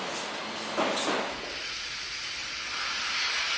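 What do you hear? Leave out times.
Machinery noise on a motorcycle engine assembly line.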